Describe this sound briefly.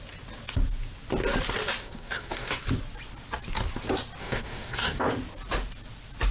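Plastic-wrapped baseball card packs crinkling and rustling as they are handled, pulled out of a hobby box and set down, with a few louder tearing-like bursts and light taps.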